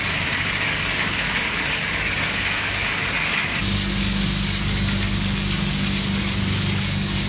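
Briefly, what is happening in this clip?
Machinery of a stone-crushing plant running steadily: electric motors humming and conveyor belts carrying crushed stone. The sound shifts abruptly several times.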